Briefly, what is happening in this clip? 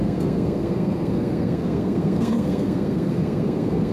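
Steady low cabin rumble inside an Airbus A320 on the ground, its jet engines and air conditioning running.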